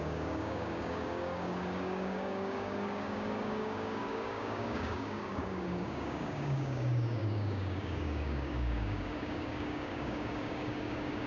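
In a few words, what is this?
car engine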